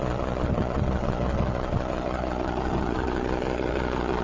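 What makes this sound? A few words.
tractor engine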